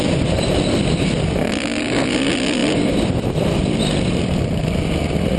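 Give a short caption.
Dirt bike engine heard from the rider's onboard camera, revving up and down without a break as the bike is ridden around a motocross track.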